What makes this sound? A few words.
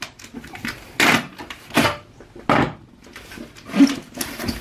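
tape gun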